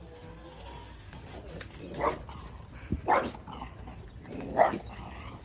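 French bulldog on a leash barking three times, a little over a second apart, starting about two seconds in. It is barking at a costumed living statue that reached toward it.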